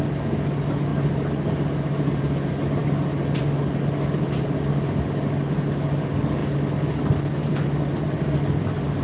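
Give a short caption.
Indesit IDC8T3 8 kg condenser tumble dryer running mid-cycle: a steady low motor hum with the whir of the turning drum and fan, and a few faint ticks.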